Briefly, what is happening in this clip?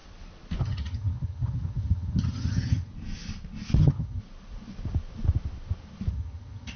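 Handling noise of a camera rig with a furry windscreen microphone: rustling and a run of low bumps and knocks as it is gripped and moved.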